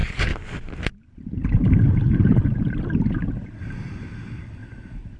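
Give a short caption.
Scuba diver breathing through a regulator, heard underwater.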